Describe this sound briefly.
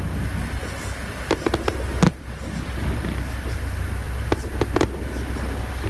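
Distant aerial fireworks bursting: scattered sharp bangs in small clusters.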